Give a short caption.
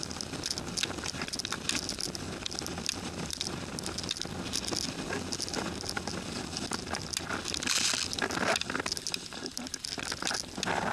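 Storm-force wind, around force 10 (50 knots), blasting the rig-mounted camera's microphone as a windsurf board planes through rough chop, a constant rush of wind and water broken by frequent sharp knocks and slaps of the board and spray.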